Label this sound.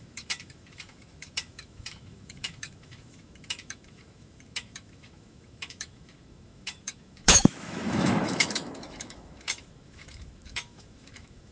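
gunshot on steel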